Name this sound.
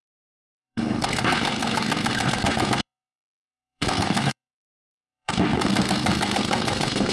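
paintball marker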